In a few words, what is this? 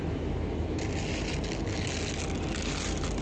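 plastic packaging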